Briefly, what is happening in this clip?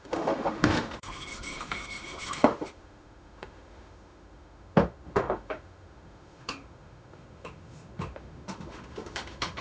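Cooking in a small kitchen: utensils clinking, knocking and scraping against pots, pans and bowls.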